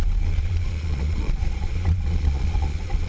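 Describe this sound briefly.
Outboard motor running steadily as the boat trolls, with water rushing in the wake and a heavy, uneven low rumble of wind on the microphone.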